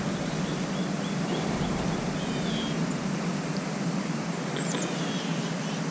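Steady outdoor background noise with a low hum, and a few faint, short bird chirps over it.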